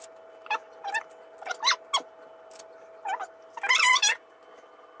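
Scattered light taps and small metallic clinks of metal piping tips pressed into shortbread dough and handled on the counter, with a louder rattle about three and a half seconds in.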